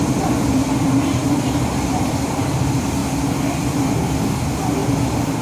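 Cabin noise of an MTR Metro-Cammell M-train running through a tunnel: a steady rumble from the wheels and running gear, with a steady low hum.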